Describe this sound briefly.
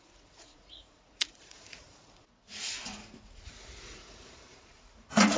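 A metal bucket clanking several times as it is gripped and moved, its body ringing on with a low hum that slowly fades. Before that, only faint rustling and one sharp click.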